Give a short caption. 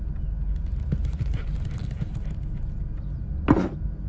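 A dog's food bowl knocking and clattering, a string of irregular knocks with scraping between them.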